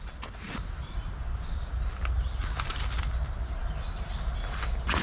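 Outdoor campsite ambience: a steady low rumble, a faint steady insect drone, and a few scattered footsteps on gravel, the loudest about four and a half seconds in.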